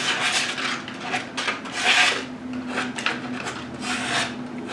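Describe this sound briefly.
Sandpaper, 220 grit, rubbed by hand along the edge of a cradled wood panel in short, uneven scratchy strokes, smoothing the trimmed edge.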